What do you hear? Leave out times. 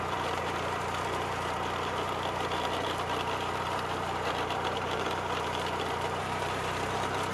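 Lawnmower engine running steadily at a constant speed, with no revving.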